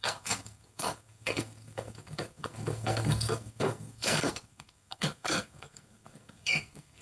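Small valve body bolts on a VW 09G automatic transmission being set in and run down by hand with a socket on a speed handle: irregular light metallic clicks and taps. A low rumble comes in near the end.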